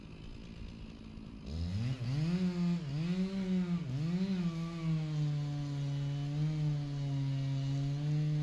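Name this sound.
chainsaw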